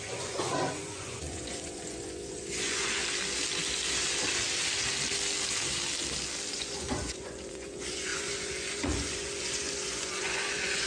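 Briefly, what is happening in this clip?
Smoking-hot oil ladled over minced garlic and chili flakes on bowls of poached meat and fish, sizzling hard in two long spells. A few sharp knocks stand out between them.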